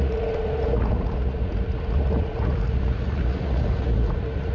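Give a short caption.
Vehicle driving on a gravel dirt road: a steady low rumble of tyres and engine, with stones clicking and popping under the tyres.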